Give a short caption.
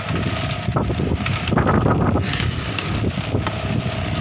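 Strong storm wind gusting and buffeting the microphone in a dense low rumble, with a faint steady tone running through most of it.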